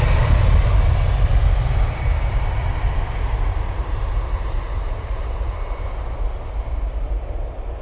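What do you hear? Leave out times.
Airbus A321's CFM56 jet engines at takeoff power: a loud, broad roar that fades steadily as the airliner moves away down the runway.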